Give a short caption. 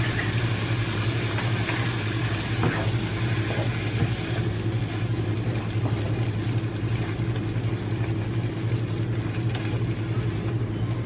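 Ground beef and tomato sauce simmering in a frying pan, a steady noise over a low steady hum.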